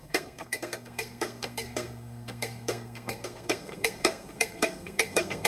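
Water-level pressure switch of a GE top-loading washing machine popping as air is blown into its hose: an irregular string of sharp clicks, several a second. It is the switch tripping under the air pressure, the switch that tells the washer when to stop filling and when to drain.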